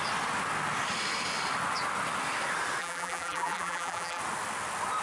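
Steady outdoor background noise, an even hiss, with a few faint brief high chirps.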